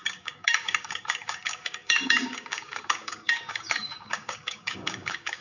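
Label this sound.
fork whisking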